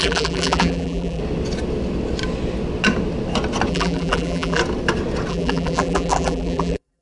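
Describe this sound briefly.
Irregular light metal clicks and clinks as the sheet-metal lower heat shield and its 11 mm nut are handled and fitted onto a stud, over a steady low hum.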